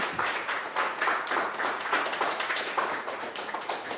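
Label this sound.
audience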